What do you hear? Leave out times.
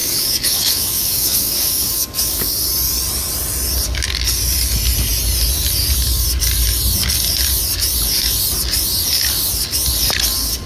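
Aerosol spray-paint can spraying paint onto a wall: a steady high hiss broken by brief pauses between strokes.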